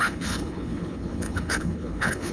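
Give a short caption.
Felt-tip marker drawing lines on paper.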